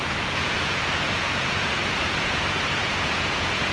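Steady background hiss with no distinct event.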